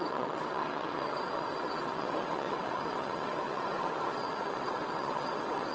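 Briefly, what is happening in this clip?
Scale radio-controlled Scania truck running with its sound module playing a diesel engine.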